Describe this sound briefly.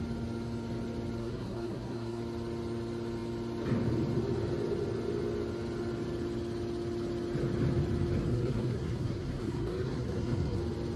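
Y81T scrap metal baler's hydraulic power unit running: the electric motor and hydraulic pump give a steady hum with two clear tones, rising several times into louder, rougher stretches.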